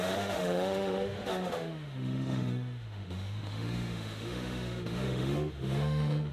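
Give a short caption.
Engine of a modified extreme off-road 4x4 competition truck, revved hard again and again under load as it claws up a steep loose dirt slope. Its pitch rises and falls in long sweeps.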